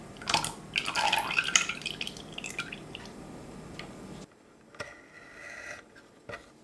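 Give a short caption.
A steady low hum.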